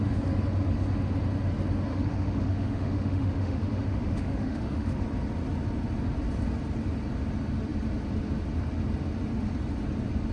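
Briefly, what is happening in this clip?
Cabin sound of an Airbus A350-900 taxiing, heard inside the cabin: its Rolls-Royce Trent XWB engines running at taxi power, a steady low drone with faint steady whining tones above it.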